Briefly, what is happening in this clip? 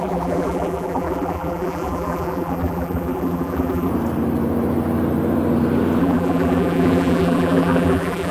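Heavy diesel trucks, a green Scania log truck and a bonneted truck towing box trailers, driving past, their engines running steadily with tyre noise.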